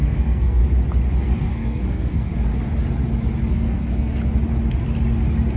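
Condor Voyager high-speed catamaran ferry's engines passing, a deep steady drone with a constant hum over it, and some wind on the microphone.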